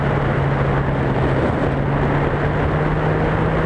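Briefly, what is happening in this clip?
Vehicle engine running under heavy wind noise on the microphone, its pitch rising in a few long climbs as it speeds up.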